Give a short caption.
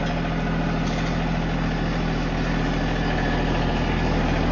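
Compact tractor's engine running steadily at low speed as the tractor reverses slowly.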